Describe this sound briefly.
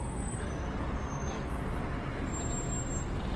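Road traffic with a city bus turning close by, over a steady low wind rumble on the microphone of a camera riding a moving bicycle.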